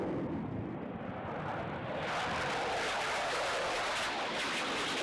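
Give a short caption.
Jet engine roar of F-15 fighter jets making low-level passes.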